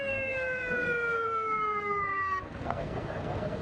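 Siren of a motorcade escort vehicle sounding one long wail that falls slowly in pitch and cuts off suddenly about two and a half seconds in. Voices follow.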